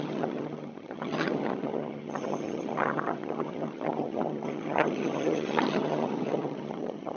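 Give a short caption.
Ocean surf washing and breaking onto a sandy beach, a continuous rough rush with irregular surges, mixed with wind buffeting the microphone.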